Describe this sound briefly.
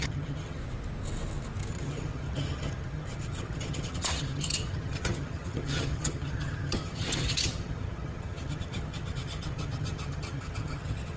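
Scattered light clicks, taps and scrapes of painting supplies being handled and set down, about eight in all.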